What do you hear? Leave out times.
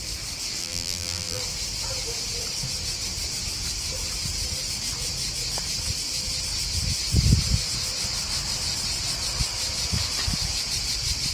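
Insects buzzing in a steady high-pitched drone over a low rumble of wind on the microphone.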